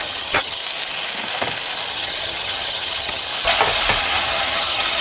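Venison smash burger patties sizzling in a smoking-hot pan on a portable gas stove, a steady frying hiss with a few light knocks of the utensils. A low rumble comes in about two-thirds of the way through.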